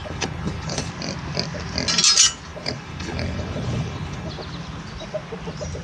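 A pig grunting repeatedly close by, with one short, loud, noisy sound about one and a half seconds in.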